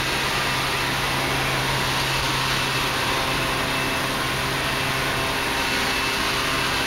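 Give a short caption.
Steady, fairly quiet hum and hiss of room tone, with two faint, brief knocks.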